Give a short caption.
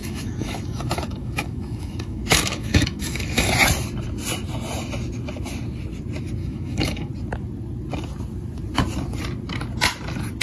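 Cellophane shrink-wrap being torn and peeled off a plastic DVD case: irregular crinkling and crackling with sharp clicks as the case is handled.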